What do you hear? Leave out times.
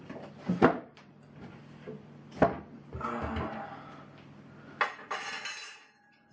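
Kitchen clatter as a hand mixer is taken out of its box and set up: scattered knocks and clinks of plastic and metal beaters on the counter, with stretches of rustling from the box and packaging.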